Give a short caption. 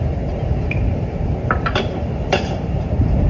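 Metal tools and lug nuts clinking during a car's tyre change: a scattered run of sharp clinks and clicks, some ringing briefly, over a low steady rumble.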